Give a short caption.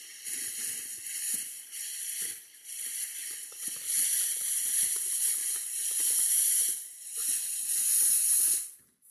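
Ground firework fountain spraying sparks.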